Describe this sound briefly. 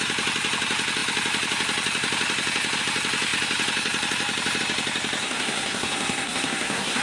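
Single-cylinder stationary diesel engine running steadily with a rapid, even chugging.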